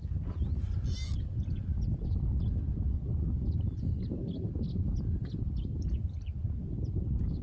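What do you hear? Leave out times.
Wind buffeting the microphone outdoors, a steady low rumble.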